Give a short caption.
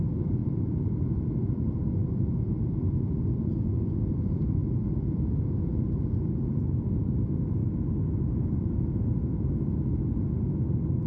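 Steady cabin noise inside a Boeing 737 MAX 8 in the climb after takeoff: its CFM LEAP-1B engines and the airflow make a loud, even rumble with a few faint steady tones above it.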